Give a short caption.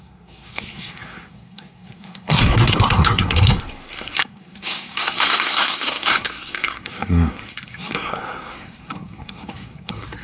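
Hands fitting plastic and brass plumbing fittings at a well pressure tank.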